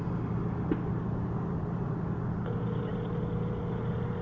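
Two distant gunshots about a second apart, the first right at the start: a stand hunter shooting at a deer. Under them runs the steady low hum of an idling vehicle, and from about two and a half seconds in a phone's ringing tone sounds as a call goes through.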